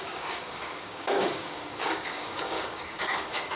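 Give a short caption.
Hard plastic clicks and knocks from handling a car headlight housing and a cordless drill on a wooden table.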